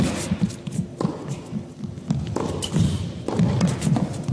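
Tennis rally: the ball struck back and forth with rackets, a sharp pop every second or so, with the players' footsteps on the hard court between shots.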